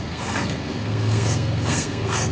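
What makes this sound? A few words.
crayon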